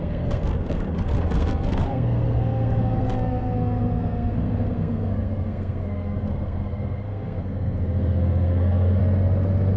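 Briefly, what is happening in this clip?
Motorcycle engines idling at a standstill.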